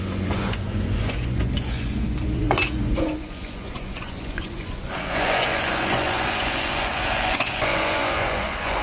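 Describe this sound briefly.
Scattered sharp clicks and knocks of a metal rolling pin and dough scraper on a floured wooden worktable as dough is rolled and cut, over a steady hiss of stall background noise.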